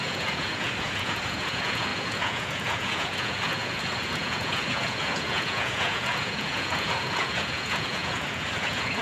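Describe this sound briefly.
Light drizzle falling steadily, an even patter of many fine raindrops.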